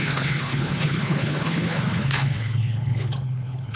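A motor vehicle engine running as it passes close by, a steady low hum that swells and fades near the end. One sharp click about two seconds in.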